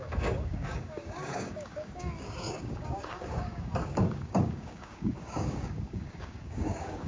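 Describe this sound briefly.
Footsteps on a gravel road.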